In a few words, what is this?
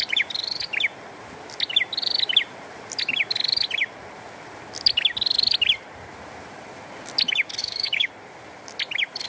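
songbird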